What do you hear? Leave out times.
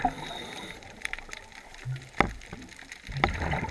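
Scuba regulator exhaust bubbles, heard underwater.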